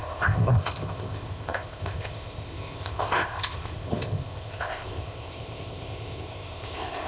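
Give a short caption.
Diesel engine of a Doosan hydraulic excavator running steadily, with its low drone shifting in level as it works. Loud clanks and crashes of scrap iron and debris striking.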